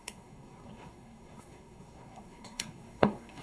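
Light clicks of chopsticks and tableware against the pan and dishes, with one sharper knock about two and a half seconds in.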